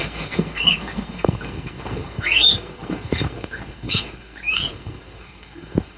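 Pineapple green-cheeked conures in the nest box giving a few short, high squeaky chirps, the loudest a quick rising one about two and a half seconds in: chick begging calls as the parent feeds it. A few sharp knocks sound in between.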